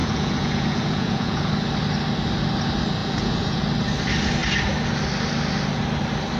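Steady low rumble of an idling engine, with a constant faint whine over it.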